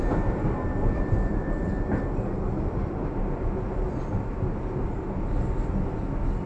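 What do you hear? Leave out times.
R62A subway train running between stations, heard from inside the car: a steady rumble of wheels on rail with some clickety-clack.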